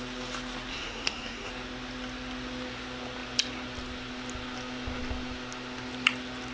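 Close-up eating sounds: chewing, with a few sharp clicks of a fork against a plate as the fork goes into the spaghetti near the end. A steady hum runs underneath.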